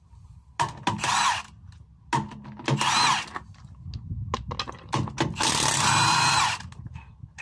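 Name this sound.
impact wrench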